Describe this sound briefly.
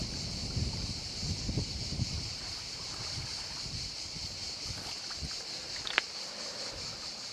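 Outdoor seaside ambience.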